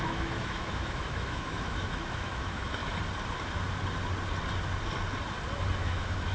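Swimming-pool water washing and lapping at a camera held at the surface, a steady noisy wash with a low rumble. It gets a little louder near the end as a front-crawl swimmer splashes closer.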